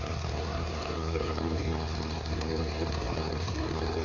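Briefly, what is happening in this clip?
Antique tractor engine running under load as it pulls a weight-transfer sled.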